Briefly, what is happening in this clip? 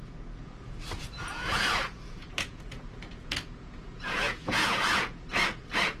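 Power drill driving screws into a wall in short trigger bursts, about ten spurts of motor whine.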